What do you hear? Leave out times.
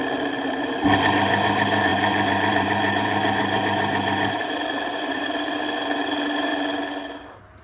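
The electric drive motor of a Myford ML7 lathe running steadily with no load, a hum with a whining, rough edge from its motor bearings, which the owner suspects have seen better days.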